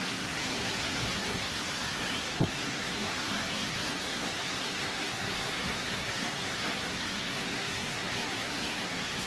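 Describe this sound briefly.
Heavy cyclone rain pouring down in a steady, dense hiss, driven by strong wind.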